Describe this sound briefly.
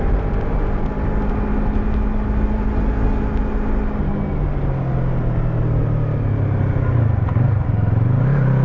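Yamaha MT-25's two-cylinder engine running under way over a steady low rumble.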